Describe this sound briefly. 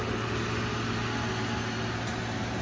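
Freight train of gravel-loaded hopper cars approaching and passing.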